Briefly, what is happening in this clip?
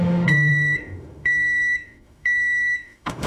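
Microwave oven running with a steady hum that winds down as the cycle ends.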